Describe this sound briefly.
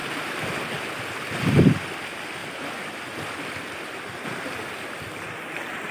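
Shallow river water running steadily over and between rocks, heard as an even rushing. A few low gusts of wind buffet the microphone.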